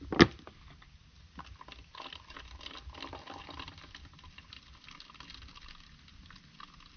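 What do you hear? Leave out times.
Water trickling as it is squeezed through a brand-new Sawyer Mini water filter, with scattered sharp clicks from handling it.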